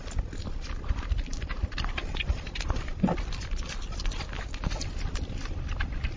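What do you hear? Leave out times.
Close-miked eating sounds of a person chewing mouthfuls of fried rice and chicken by hand: dense, irregular wet smacks and clicks of the lips and mouth.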